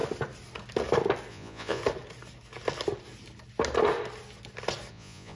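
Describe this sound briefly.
Bump-feed string trimmer head being twisted by hand to wind new line onto the spool.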